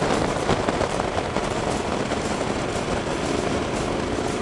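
Motorcycle riding at highway speed, heard from a helmet-mounted action camera: a steady rush of wind over the microphone mixed with the rumble of the engine and tyres.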